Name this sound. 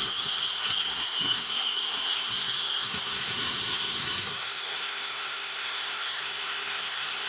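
rotary tool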